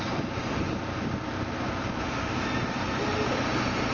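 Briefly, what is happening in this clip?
C57 steam locomotive and tender rolling slowly backward on the rails to couple onto the coaches, with a steady hiss and rolling noise.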